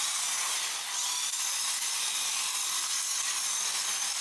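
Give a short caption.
A 3D-printed RC tractor (OpenRC Tractor MK3 TEA20) driving on a concrete floor: its small electric motor and printed gear drivetrain give a whirring, rattling whine that rises and falls in pitch with the throttle.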